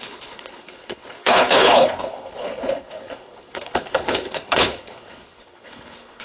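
Kitchen oven door and a pizza pan being handled: a scraping clatter about one and a half seconds in, then several knocks and a sharper bang near five seconds, typical of a pan sliding onto the oven rack and the door being shut.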